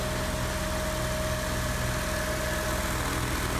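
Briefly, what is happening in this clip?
Viking 130 four-cylinder geared aircraft engine idling steadily on its first start, run with the propeller off, with a steady whine over the engine note.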